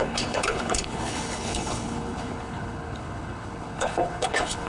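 Short sharp clicks and knocks in two clusters, one in the first second and another about four seconds in, from handling a DeWalt miter saw and the flexible moulding on its table while setting the angle.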